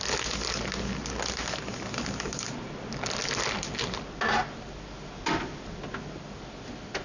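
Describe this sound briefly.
A plastic zip-top bag crinkling and rustling in short bursts as shredded vegetables and seared salmon are put into it. Light clicks are scattered throughout.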